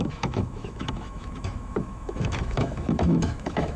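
Irregular knocks, clicks and clunks on a plastic fishing kayak as a paddle and fishing gear are handled, with one sharp knock near the end.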